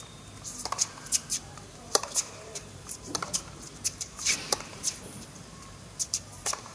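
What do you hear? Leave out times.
Tennis ball struck back and forth in a long baseline rally.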